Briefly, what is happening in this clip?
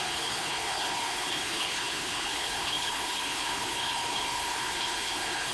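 iRobot Roomba Dirt Dog robotic sweeper running on a bare wooden floor: its motors and counter-rotating brushes give a steady whir with an even high whine.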